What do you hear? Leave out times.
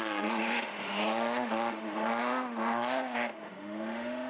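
Rally car engines revving hard on a dirt course.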